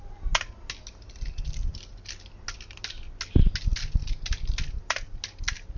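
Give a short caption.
Typing on a computer keyboard: a run of irregular keystroke clicks, with a few low thumps.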